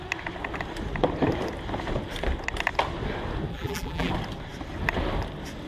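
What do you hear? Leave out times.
Mountain bike being ridden hard on an indoor track: knobby tyres rumbling over the surface and the bike rattling, with frequent sharp clicks and knocks as it hits bumps and features.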